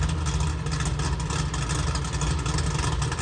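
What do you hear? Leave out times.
A 1969 Chevrolet Camaro's 427 cubic inch big-block V8 running at idle.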